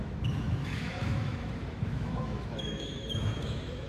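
Basketball bouncing on a hardwood gym floor, a low thump roughly every second. A short high squeak sounds about three seconds in.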